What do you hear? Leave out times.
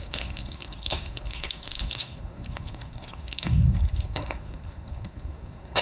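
Squirrel gnawing and cracking a nut shell with its teeth.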